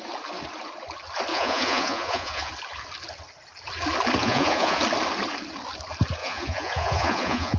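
A swimmer splashing with his arm strokes in a flowing irrigation canal, the water rushing and slapping. The splashing comes in two longer spells with a short lull about halfway through.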